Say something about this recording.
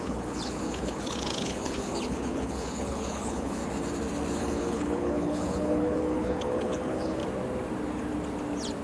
Ambience RUC Car-Park Afternoon Birds Distant Traffic Pass-by Motorbike External Air Suburban daytime
Ambient recording of a car park in a suburban neighbourhood, close to a main road in Johannesburg South Africa.
You can hear mainly birds and distant traffic, including one rather loud motorbike pass-by.
Recorded with the internal mics on a Tascam DR-07 and very slightly cleaned up in iZotope RX.
Ambience, Car-alarm, Car-Park, daytime, Distant-Traffic, External, Motorbike, Pass-by, Suburban